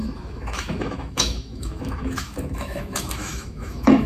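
Close-up eating sounds: faint chewing, lip smacks and finger-licking from people eating rice and sambal by hand, with scattered small clicks and a sharper click near the end.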